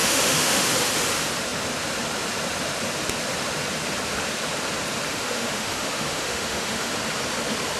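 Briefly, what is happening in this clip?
Steady rush of water from a mountain waterfall and creek.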